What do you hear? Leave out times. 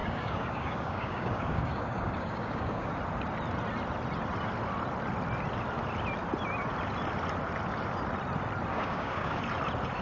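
A flock of waterbirds on open lake water calling, many short calls scattered throughout, over a steady rush of wind and lapping water.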